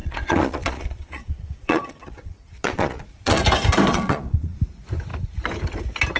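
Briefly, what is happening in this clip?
Broken terracotta roof tiles clattering and clinking as a shovel scrapes them off a trailer bed and they are tipped into a wheelbarrow.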